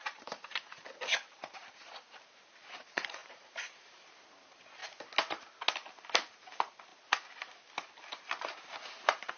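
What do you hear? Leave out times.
Cardboard packaging being handled and opened by hand: irregular clicks, taps and crinkles.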